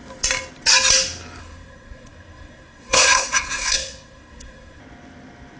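A metal spoon scraping and clinking against a skillet while scooping out caramelized onions. There is a click just under half a second in, then two short spells of scraping and clinking with a brief metallic ring: one around a second in, one around three to four seconds in.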